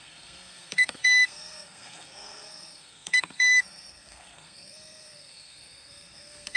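Holy Stone HS110D quadcopter's motors whining faintly overhead, the pitch wavering as it manoeuvres. Its handheld controller beeps loudly three times, two quick beeps then a longer tone the first two times, as the flip function is engaged.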